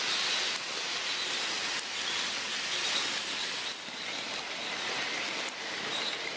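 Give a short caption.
HO scale model freight trains rolling on metal track: a steady rushing hiss of many small wheels on the rails.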